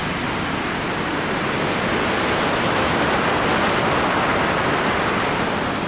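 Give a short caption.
Sea surf washing in over a rocky, stony shore.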